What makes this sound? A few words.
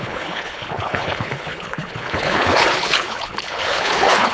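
boat splashing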